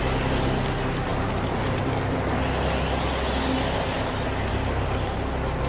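Dark, steady, low rumbling drone with a hissing layer over it, a sound-design bed under a horror title sequence.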